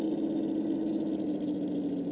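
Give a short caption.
Simulated V8 engine sound from an RC crawler's ESS-One sound module, a steady low rumble that wavers slightly in pitch with the throttle.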